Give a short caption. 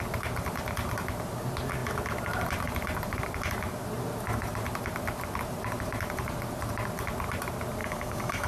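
Typing on a Tada68 aluminium-case mechanical keyboard fitted with lubed and filmed Gateron Yellow Milky linear switches, lubed Cherry screw-in stabilisers, foam in the case and MT3 keycaps: a steady, fast stream of keystrokes.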